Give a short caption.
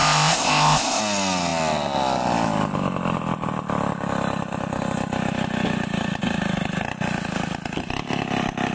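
Large two-stroke chainsaw ripping lengthwise along a mahogany log in freehand milling.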